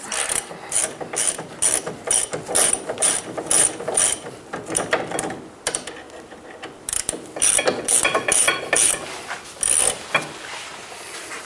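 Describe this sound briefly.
Hand ratchet clicking as it is swung back and forth on the 14 mm caliper bracket bolts, turning them out.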